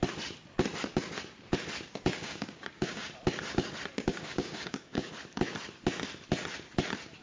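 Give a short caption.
A 35-shot, 500-gram consumer fireworks cake (NCI Surf's Up) firing.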